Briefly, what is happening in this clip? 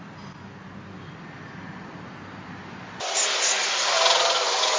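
Liquid poured from a sachet into an engine's oil filler.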